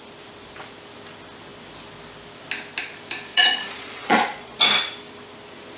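A metal knife and fork clink and scrape against a ceramic plate while cutting a boiled dumpling. About halfway in there is a short run of light clicks with a faint ring, and the two loudest strikes come near the end.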